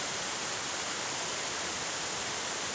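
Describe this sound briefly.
Waterfall rushing, a loud, steady hiss of falling water that never lets up.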